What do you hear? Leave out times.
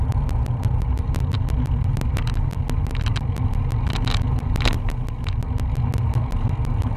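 Wind buffeting a bike-mounted action camera's microphone while riding, a loud steady low rumble mixed with tyre and road noise. Frequent sharp clicks and knocks run through it.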